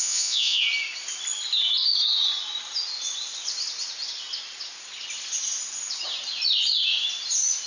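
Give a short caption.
Small pet birds chirping and calling over and over in short, high calls.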